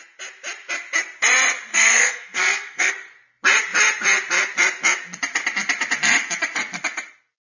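A flock of ducks calling overhead: many short quacks in quick, overlapping series, with a brief pause about three seconds in, stopping shortly before the end.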